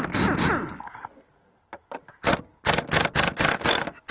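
Air impact wrench running on the seat's 15 mm floor bolts: a long hammering burst that winds down in pitch as the bolt spins free, then a rapid string of short trigger bursts, and another long burst near the end.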